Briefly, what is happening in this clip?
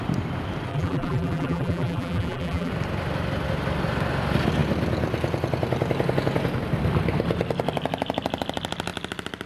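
Decorated trucks' engines driving off one after another, the pitch climbing in steps as they pull away through the gears. The exhaust has the loud, rapid pulsing of a manifold-split (mani-wari) open exhaust.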